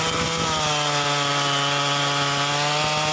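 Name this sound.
chainsaw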